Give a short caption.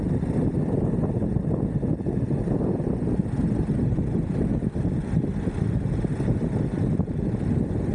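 Steady rushing noise of wind on the microphone mixed with the rumble of an Exway Atlas Pro 4WD electric skateboard's wheels rolling over the road at riding speed.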